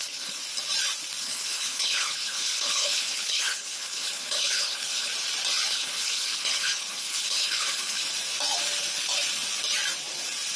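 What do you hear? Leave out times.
Fried tofu with onion and chili sizzling in a hot pan while being stirred, a steady hiss broken by frequent short scrapes and knocks of the utensil against the pan.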